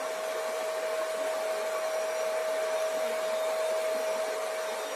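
Homemade bee vacuum running steadily, a constant whine over rushing air as its hose draws bees off the comb.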